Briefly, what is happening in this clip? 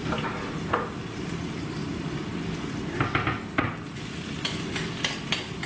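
A knife and a metal spoon knock and scrape on a wooden cutting board as chopped tomatoes are pushed off it into a steel pot, making a scattered series of short sharp clicks. Underneath runs a steady hiss, like a pot on the hob steaming.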